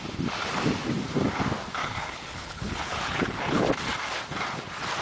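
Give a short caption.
Wind buffeting a camera microphone while skiing downhill, rumbling unevenly, with the hiss and scrape of skis sliding over snow.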